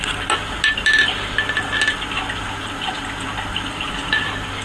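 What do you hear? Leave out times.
Hot sparge water trickling steadily from a silicone hose onto a stainless perforated sparge plate over the mash grain bed, with a low hum underneath.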